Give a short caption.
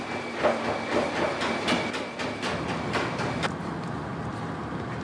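Metal wire doors of kennel crates clanking and rattling as they are worked open.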